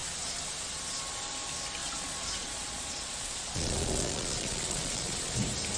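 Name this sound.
thunderstorm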